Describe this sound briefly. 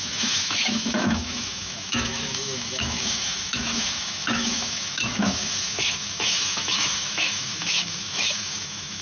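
Mie Aceh noodles and beef frying in a large wok, sizzling while a metal spatula stirs and tosses them.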